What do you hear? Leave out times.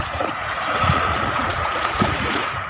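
Shallow sea water washing in and splashing around a child playing in the surf: a continuous wash of small waves with scattered low thumps and splashes.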